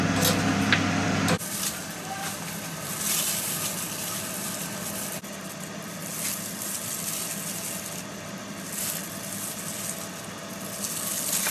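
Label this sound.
food handling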